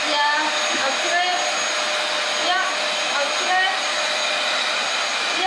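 Cyclonic cylinder vacuum cleaner running steadily: an even rushing airflow with a constant high whine. Short, high, squeaky chirps come and go over it.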